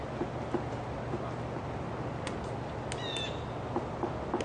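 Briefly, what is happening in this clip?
Pileated woodpecker pecking at a tree trunk.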